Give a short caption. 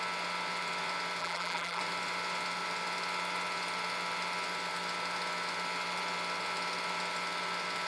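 Film projector running steadily, its claw mechanism and motor giving a constant mechanical whirr and rapid clatter with fixed tones.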